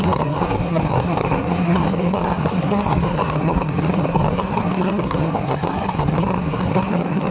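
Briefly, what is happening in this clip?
Aeroprakt Foxbat light aircraft in flight: its engine and propeller drone steadily and evenly, mixed with the rush of airflow.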